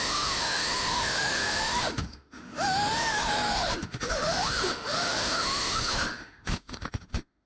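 FPV quadcopter's brushless motors and propellers whining loudly, the pitch sliding up and down with the throttle. The sound cuts out suddenly several times, once for about a second near the end, and comes back each time.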